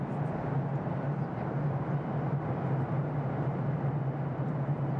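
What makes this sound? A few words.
airliner cabin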